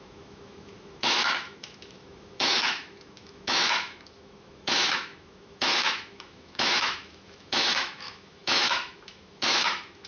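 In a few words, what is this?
airsoft pistol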